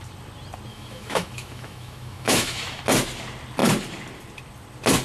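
Pneumatic nail gun firing four nails into wood, each a sharp bang with a short ring after it, spaced a little over half a second to about a second apart. A lighter knock comes first, about a second in.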